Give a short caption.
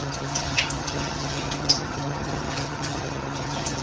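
Fresh curry leaves and whole spices sizzling in hot oil in a wok, a steady hiss with a few sharp crackles and pops as they are stirred. The oil is hot enough to smoke.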